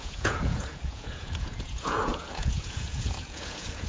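YT Jeffsy mountain bike being ridden over a grassy, overgrown trail onto dirt: tyres rolling and the bike rattling over the ground, with a low rumble of wind on the microphone. There is a sharp knock about half a second in and a louder rush about two seconds in.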